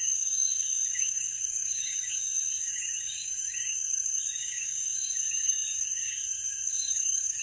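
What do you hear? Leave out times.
Insects in a dry field buzzing steadily.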